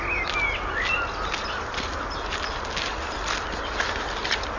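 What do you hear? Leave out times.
Small birds chirping now and then over a steady outdoor hiss.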